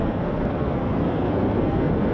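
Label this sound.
ambient noise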